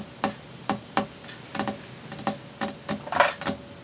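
A run of light, irregular clicks and taps, about a dozen, with a denser cluster about three seconds in, from craft supplies being handled and sorted by hand.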